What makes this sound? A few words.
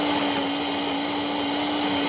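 food processor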